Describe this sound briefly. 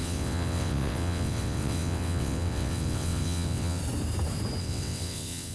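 Double-stack intermodal well cars rolling past on the rails: a steady loud rumble of wheels and cars.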